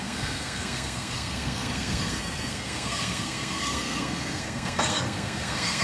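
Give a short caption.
Freight train of double-stack container well cars rolling past in a steady, loud rumble of wheels on rail, with high-pitched wheel squeal coming and going.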